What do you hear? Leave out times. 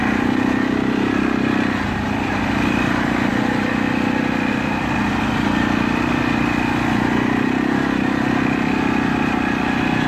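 Arctic Cat ATV engine running steadily as the quad crawls through a muddy ditch.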